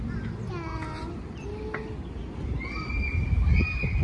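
A toddler's short, high, meow-like cries, with two long, steady high squeaks near the end, over a constant low rumble of wind on the microphone.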